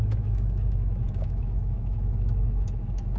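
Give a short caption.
1989 Ford F-150 pickup heard from inside the cab, rolling slowly in four-wheel drive with a steady low engine and drivetrain rumble.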